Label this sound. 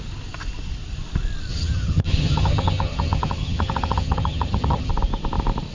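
animal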